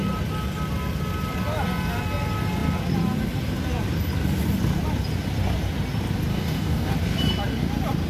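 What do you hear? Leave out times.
Busy street traffic running steadily.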